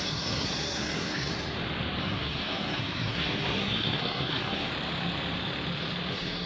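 Steady road-traffic noise from vehicles on a wet street: a continuous hiss with a low rumble underneath.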